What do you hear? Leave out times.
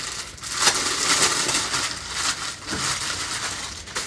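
Clear plastic packaging bag crinkling and rustling in several bursts as it is pulled open by hand and a white garment is drawn out.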